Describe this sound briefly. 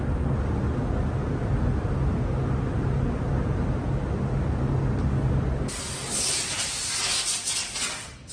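A steady low rumble.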